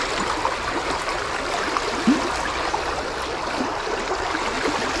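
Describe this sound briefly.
Water of a small shallow river running steadily, a continuous rush with small gurgles and trickles.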